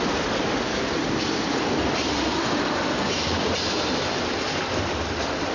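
Swimmers splashing as they race down the lanes of an indoor pool, a steady, unbroken wash of water noise.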